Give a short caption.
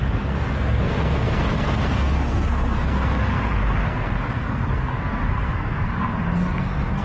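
Street traffic.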